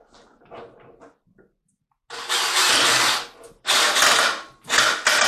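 Four loud bursts of rapid mechanical rattling over the last three and a half seconds, the last one cut off abruptly.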